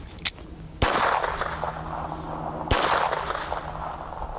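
Two shots from a Phoenix Arms HP25 .25 ACP pistol, about two seconds apart, each trailing off in a long echo.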